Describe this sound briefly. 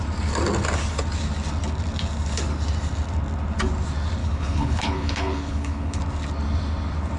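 Black electrical tape being pulled off the roll and wrapped around a truck's wiring harness: irregular crackles, clicks and rustles of the tape and hands on the harness, over a steady low rumble.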